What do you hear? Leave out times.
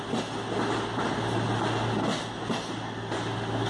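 CrossCountry Voyager diesel multiple unit running through the platform close by: a steady low hum from its underfloor diesel engines.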